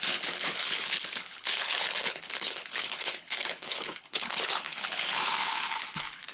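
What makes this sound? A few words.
plastic bag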